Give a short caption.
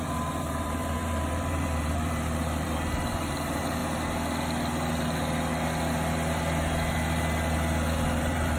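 Engine-powered PowerBoss Atlas ride-on dry sweeper running steadily while sweeping along a street curb: a constant low engine note under a dense hiss from the brooms and vacuum fan.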